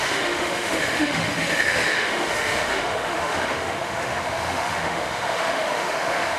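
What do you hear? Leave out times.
Double-stacked container wagons of a freight train rolling past close by: a steady clatter of steel wheels on the rails, with wavering high wheel squeal on top.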